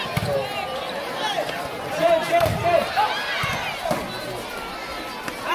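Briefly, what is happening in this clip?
Volleyball crowd chatter and shouting, with a few sharp smacks of hands striking the ball during a rally.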